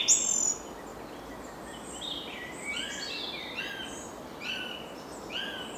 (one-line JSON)
{"title": "Sydenhamm Hill wood - Sydenhamm Hill wood SE26", "date": "2010-04-16 15:52:00", "description": "Recorder during the flypath closure week due to the ash cloud.\nRecorder: Edirol R4 Pro\nMicrophones: Oktava MK-012 in Bluround® setup", "latitude": "51.44", "longitude": "-0.07", "altitude": "92", "timezone": "Europe/London"}